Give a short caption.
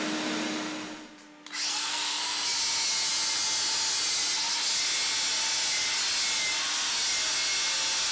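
Steady hum and hiss of TIG welding on 2.5 mm stainless steel sheet.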